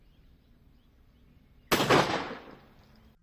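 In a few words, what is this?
shotgun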